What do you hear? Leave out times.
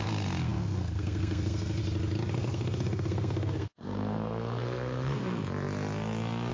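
Modified Yamaha Y15ZR motorcycle engine revved hard at high rpm, its pitch dropping and climbing again as it shifts.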